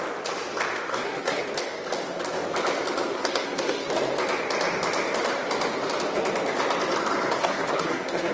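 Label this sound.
crowd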